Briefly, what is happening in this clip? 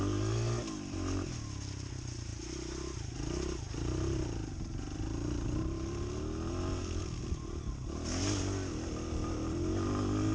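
Honda CRF100 dirt bike's small single-cylinder four-stroke engine riding under load, the revs climbing and dropping again and again with the throttle and gear changes.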